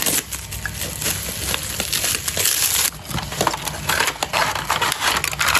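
Clear plastic wrapping crinkling and crackling as a parcel is unwrapped and the packaging of a luggage scale is handled, thickest near the end. A steady low hum runs underneath.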